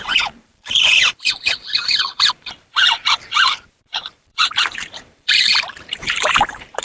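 Short, irregular scrapes and splashes as a small striped bass is reeled in to a gravel shore and lands at the water's edge.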